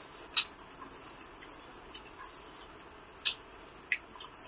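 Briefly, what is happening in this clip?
Crickets trilling in one steady high, pulsing tone.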